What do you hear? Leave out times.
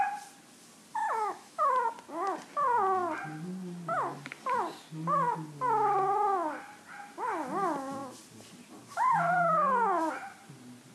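Young husky puppy whining and crying in a rapid string of short calls that rise and fall in pitch, with a few longer, wavering cries.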